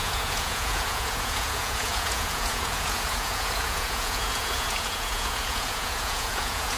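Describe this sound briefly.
Steady heavy rain falling on a camper van's roof and windows, an even hiss of drops over a constant low rumble.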